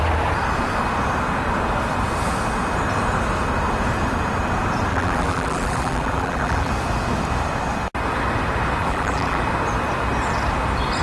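Steady outdoor ambience: a low rumble and hiss with no distinct event, broken by a brief dropout about two-thirds of the way through.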